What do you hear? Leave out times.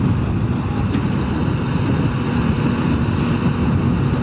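Crane truck engines running steadily, with wind noise on the microphone.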